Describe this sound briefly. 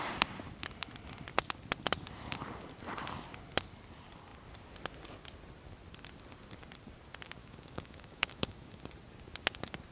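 Small wood fire crackling.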